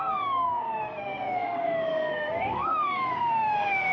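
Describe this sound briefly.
Siren wailing.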